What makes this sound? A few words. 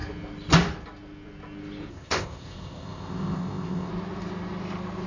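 microwave oven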